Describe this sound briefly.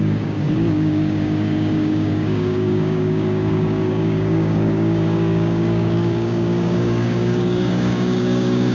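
Honda CG 125's air-cooled single-cylinder four-stroke engine running while the bike is ridden, heard from the rider's seat with wind noise.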